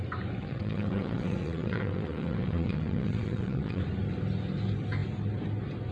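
Domestic cat purring steadily while being stroked, a continuous low rumble close to the microphone.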